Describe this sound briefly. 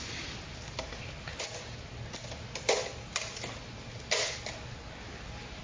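Scattered light clicks and metallic taps as a steel head gasket is pressed down and seated over the locating dowels on an LS engine block.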